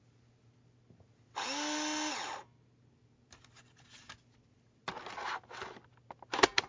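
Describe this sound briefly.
DVD drive loading a disc. A few clicks.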